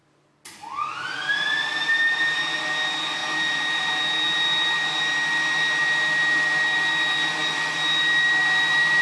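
Electric air blower switched on about half a second in: its motor whine rises quickly to a steady high pitch over a rush of air through the hose and holds steady, then begins to wind down at the very end as it is switched off.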